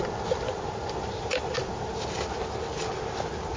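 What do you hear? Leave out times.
A climber moving on rock, his harness gear and shoes making a few sharp clicks and knocks.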